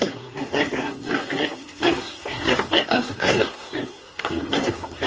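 Piglets vocalizing: many short, overlapping calls in quick, irregular succession.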